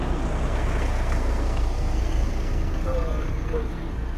Berlin: Vermessungspunkt Maybachufer / Bürknerstraße - Klangvermessung Kreuzkölln ::: 11.05.2013 ::: 02:52
Berlin, Germany, 11 May